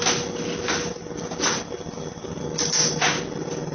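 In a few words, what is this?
knocks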